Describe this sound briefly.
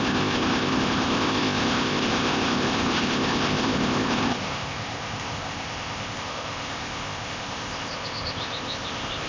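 Steady rush of water from the Litlverivassforsen waterfall cascading down bare rock, a dense even noise.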